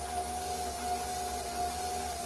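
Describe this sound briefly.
KitchenAid bowl-lift stand mixer running with a steady motor whine as its dough hook kneads stiff pan dulce dough.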